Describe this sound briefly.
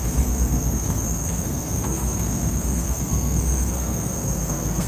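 Night insects, crickets, chirring.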